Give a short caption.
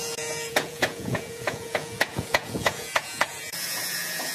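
Woodworking shop noise: a steady hiss with runs of rapid sharp knocks or taps in a few separate stretches, changing abruptly between them.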